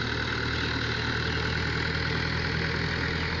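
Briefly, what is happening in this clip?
Farm tractor's diesel engine running steadily while it pulls a tillage implement across loose soil.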